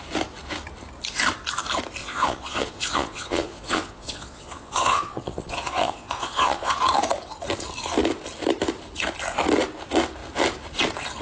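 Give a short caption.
Hard ice cubes being bitten and chewed.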